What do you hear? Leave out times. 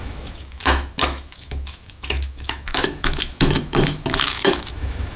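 Hand kneading and beating minced beef mixture in a glass bowl to make it sticky.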